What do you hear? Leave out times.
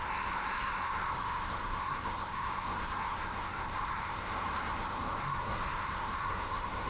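Car recorded from inside by a dashcam: low road and engine rumble fades away as the car slows to a stop and comes back as it pulls away again, under a steady hiss that runs throughout.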